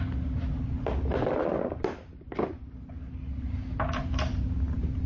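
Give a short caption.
Metal clinks, scrapes and knocks as an alloy wheel is seated onto a hub spacer and new lug nuts are threaded onto it by hand, with a few louder knocks among the lighter clicks. A steady low hum runs underneath.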